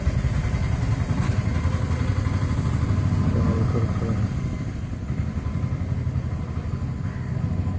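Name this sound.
vehicle engine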